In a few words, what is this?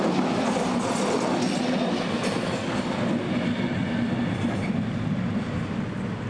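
train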